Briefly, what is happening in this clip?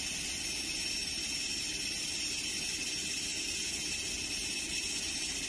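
Cessna 208 Grand Caravan's PT6A turboprop running at taxi power: a steady high turbine whine over the propeller drone.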